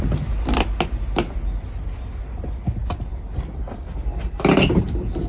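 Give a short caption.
Scattered creaks, knocks and rustles of hands at work as cord is wound tight around a wooden backpack-frame cat scratching post.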